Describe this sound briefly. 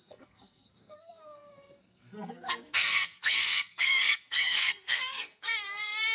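Husky puppy yelping in quick runs of short, high cries, with quieter whines in between, ending in two longer, lower howls.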